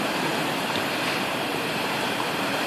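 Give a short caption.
Steady rush of harbour water washing and lapping against a dock edge.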